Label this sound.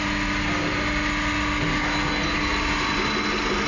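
machine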